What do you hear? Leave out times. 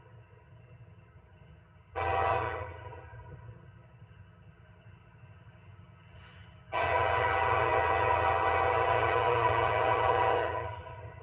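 An EMD SD70ACe diesel locomotive's multi-chime air horn sounds seven blasts of mixed length: long, short, long, short, medium, short, and a final long blast. A steady low rumble underneath grows louder as the train approaches.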